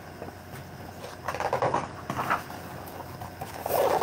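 Picture-book pages being turned and the book handled: soft paper rustling in two short spells, about one and a half seconds in and again, louder, near the end.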